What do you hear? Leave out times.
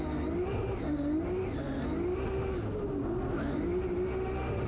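Drift car engine at high revs, heard from inside the car: the pitch holds at a flat high ceiling.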